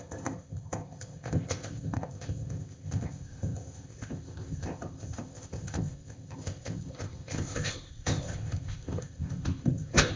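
Scattered small clicks and metallic knocks of a screwdriver and screw being worked by hand, fastening a gas cooktop igniter to its sheet-metal burner tray, with a few louder knocks near the end.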